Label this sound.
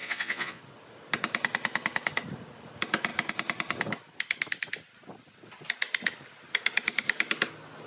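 power chisel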